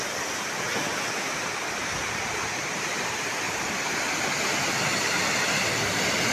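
Sea surf breaking and washing over rocks along the shore: a steady, continuous rush of water that grows slightly louder near the end.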